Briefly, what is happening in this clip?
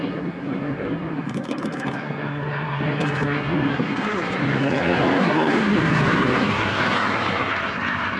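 Cessna R182 RG single-engine propeller airplane, its six-cylinder Lycoming O-540 engine and propeller, flying a low pass.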